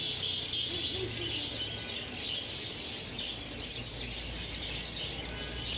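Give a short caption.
Many small birds chirping busily and without pause, over a low steady hum.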